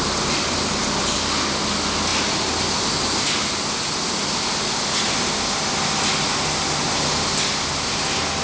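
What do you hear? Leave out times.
Refrigerator shredding and recycling line running: a loud, steady rushing noise with a low machine hum underneath and scattered small ticks, one sharper click late on.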